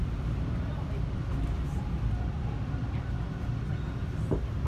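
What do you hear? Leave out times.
Steady low rumble of a TTC subway train, heard from inside the crowded car.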